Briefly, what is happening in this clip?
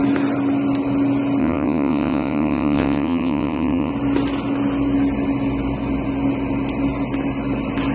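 A steady machine hum, holding one low tone throughout.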